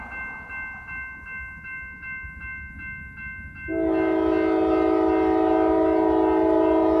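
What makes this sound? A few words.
train horn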